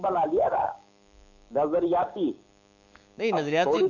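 A man talking in short bursts with pauses between them, over a steady electrical hum and a faint, steady high-pitched whine.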